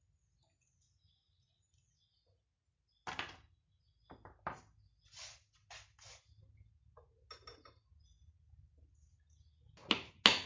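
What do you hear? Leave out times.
Hammer blows on the front end cover of a 7.5 kW three-phase electric motor, knocking it loose from the housing. A few light clicks come first.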